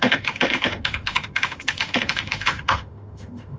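Typing on a computer keyboard: a quick run of keystrokes entering a web search, stopping about two and a half seconds in.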